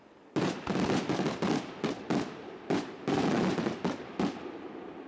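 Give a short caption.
Aerial firework shells bursting in a rapid barrage.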